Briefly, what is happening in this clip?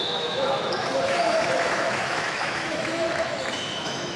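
Indoor basketball game sounds in a reverberant gym: a basketball bouncing on the hardwood court, short high sneaker squeaks, and players and spectators calling out.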